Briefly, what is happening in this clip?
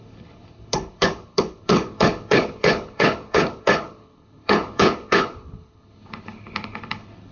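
A hammer striking a flat-blade screwdriver used as a punch against a motorcycle drive-chain link, to work the link loose so the stretched chain can be shortened.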